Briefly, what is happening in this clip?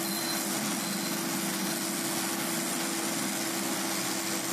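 A machine humming steadily with a low drone.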